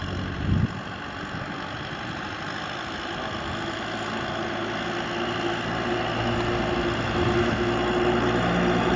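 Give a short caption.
Kubota M6040SU tractor's diesel engine running steadily as it pulls a loaded trailer across the field, growing louder as it comes closer.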